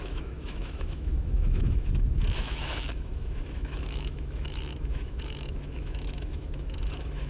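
Spinning reel's drag giving line in short rasping bursts, about one every two-thirds of a second, with a longer run about two seconds in, as a hooked mullet pulls against light tackle.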